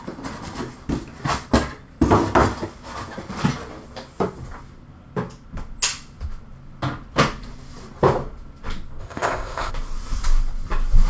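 Cardboard product boxes being handled and moved at storage shelves: a run of knocks, clicks and light thuds, with a longer, louder rustling scrape around ten and a half seconds in.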